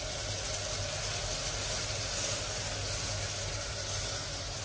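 Steady low sizzle of chopped onion and tomato frying in oil in an aluminium pressure cooker on a gas burner, with a faint low hum underneath.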